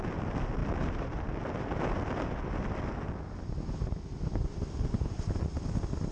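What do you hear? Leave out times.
Helmet-camera ride audio from a Suzuki SV650 motorcycle on a freeway among cars: a steady rush of wind buffeting over the microphone, with engine and road noise underneath.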